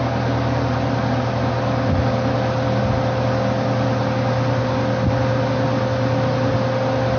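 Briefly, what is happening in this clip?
Two high-velocity floor fans, a Lakewood HV-21T and a Lasko H20301, running together at steady speed: an even rush of air over a steady motor hum and a steady middle tone, with a couple of faint ticks.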